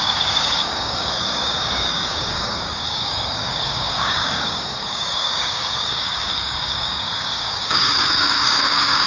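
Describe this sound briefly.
Steady chorus of crickets and other insects trilling.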